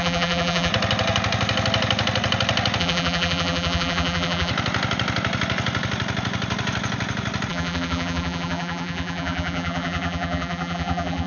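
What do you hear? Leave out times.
A two-wheel hand tractor's single-cylinder diesel engine runs steadily under load as it plows flooded paddy mud.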